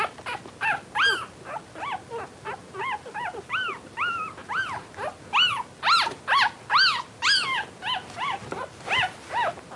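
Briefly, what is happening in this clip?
Newborn Cavalier King Charles spaniel puppies crying.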